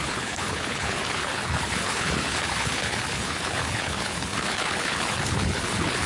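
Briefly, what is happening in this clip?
Heavy rain falling in a dense, steady hiss, with a few low rumbles of distant thunder underneath.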